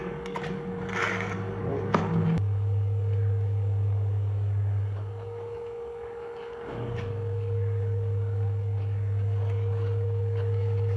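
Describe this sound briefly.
Trowel scraping and tapping mortar along the edge of a ceramic skirting tile, a series of short scrapes and clicks over a steady low hum.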